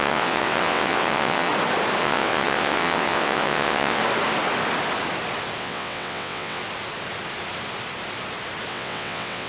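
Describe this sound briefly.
Victoria Falls.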